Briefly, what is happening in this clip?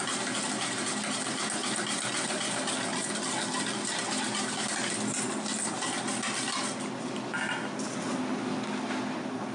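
Wire balloon whisk beating a thick mixture in a stainless-steel bowl.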